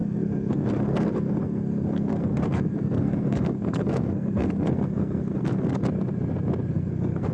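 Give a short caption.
Suzuki Intruder Volusia VL800's V-twin engine running at highway speed, with wind noise on the microphone.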